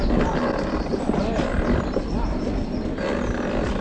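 Mountain bike rolling along a dirt forest singletrack: a steady rumble of tyres, drivetrain and wind buffeting the handlebar-mounted camera's microphone.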